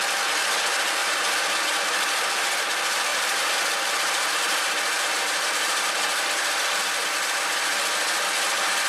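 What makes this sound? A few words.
lathe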